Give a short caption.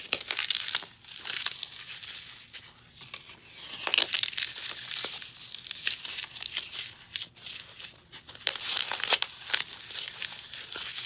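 Dry floral foam coated in baby powder and gym chalk being crushed and crumbled between the fingers: a dense, crisp crunching crackle that comes in waves with short pauses.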